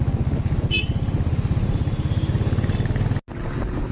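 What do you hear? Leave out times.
Motorcycle engine running and revving, its pitch rising and falling.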